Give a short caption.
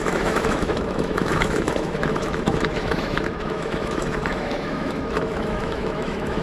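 Steady rushing wind and road noise of a moving bike ride, with a steady hum and frequent small rattles and clicks.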